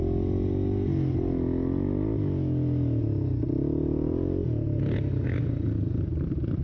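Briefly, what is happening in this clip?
Off-road vehicle engine running throughout, its revs rising and falling over and over.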